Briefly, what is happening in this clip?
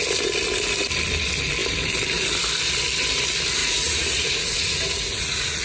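Raw chicken pieces sizzling steadily in hot oil in a clay pot as they are stirred with a wooden spoon, a dense, even hiss with no let-up.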